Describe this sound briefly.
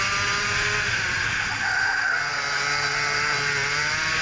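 Rotax Max 125 single-cylinder two-stroke kart engine at racing speed, its pitch climbing steadily on each straight and dropping sharply as the kart brakes for a corner, several times over. Heard from on board the kart.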